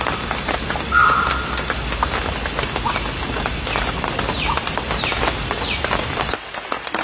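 Forest ambience: scattered sharp ticks, a few short falling chirps and a steady high thin tone. The tone and a low hum cut off suddenly about six and a half seconds in.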